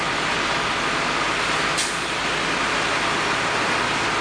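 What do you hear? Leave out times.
Fire engines' diesel engines running steadily, a constant heavy drone.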